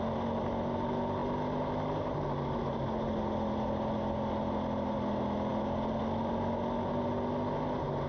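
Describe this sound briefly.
Jr. Slingshot dirt-track race car's engine running hard, heard from the cockpit.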